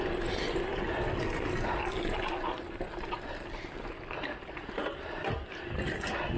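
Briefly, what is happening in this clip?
Voltbike Enduro e-bike's electric motor whining at a steady pitch under pedal assist, with rattles and knocks from the bike jolting over bumpy single track.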